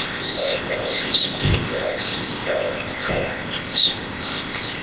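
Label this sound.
chirps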